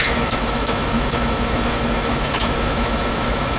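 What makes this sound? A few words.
keyboard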